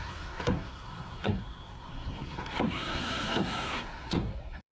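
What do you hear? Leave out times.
Corded electric drill boring into a new wooden hull plank, its motor whine rising and falling as the bit bites.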